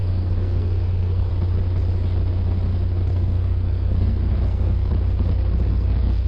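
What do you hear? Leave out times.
Steady, loud low rumble of a commuter train's diesel engine idling at the platform.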